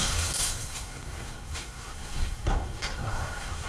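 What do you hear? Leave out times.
SnapFresh 20V cordless drill on low speed boring a 1¼-inch hole in a thick wooden beam with a spade bit: the motor runs under heavy load as the bit chews through the wood.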